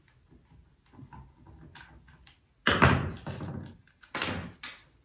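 Hand handling of a small mechanism being taken apart on a wooden workbench: faint fiddling and rattling, then a loud knock about two and a half seconds in and two shorter knocks near the end.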